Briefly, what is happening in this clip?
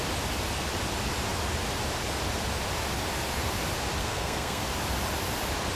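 Steady outdoor background noise, heaviest in a low rumble, with no distinct events.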